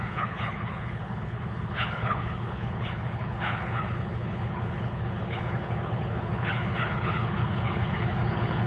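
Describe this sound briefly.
Tulloch DRC40 diesel railcar approaching, its engine a steady low hum growing louder throughout.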